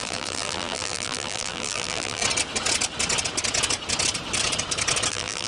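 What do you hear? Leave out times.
Stearman biplane's radial engine idling on the ramp, a steady, rapid, unchanging pulsing with the propeller turning.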